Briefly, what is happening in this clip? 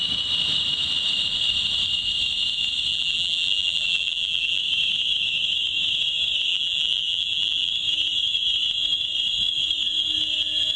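Amtrak Silver Meteor passenger train rolling into the station and braking. The low rumble of the cars fades as it slows.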